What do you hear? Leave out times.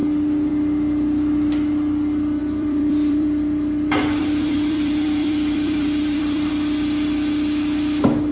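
Vacuum-forming (thermoforming) machine running with a steady hum.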